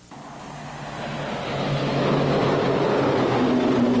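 Turboprop aircraft engines droning in flight. The sound comes in about a third of a second in and grows louder over the next two seconds, with a low steady hum under it.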